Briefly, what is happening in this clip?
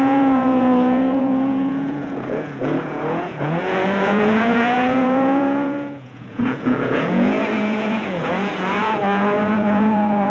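Ford Escort rally car's engine revving hard at speed on a gravel stage. The pitch dips at each gear change and climbs again.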